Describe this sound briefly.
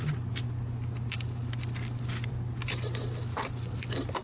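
Small plastic beads clicking and rattling against each other and a clear plastic tray as they are picked out and threaded onto elastic cord.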